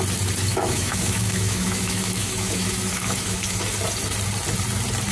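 Sliced onion, ginger, garlic and dried chillies sizzling steadily in hot oil in a nonstick pan while being stirred with a spatula, with a brief knock about half a second in and a low hum underneath.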